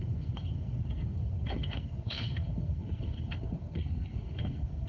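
Small splashes and water lapping at close range, scattered light ticks and pattering over a steady low rumble, with one brief louder splash about two seconds in.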